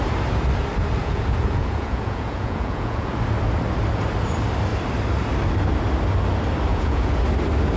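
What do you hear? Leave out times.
MTR M-Train electric multiple unit pulling out of the platform and gathering speed.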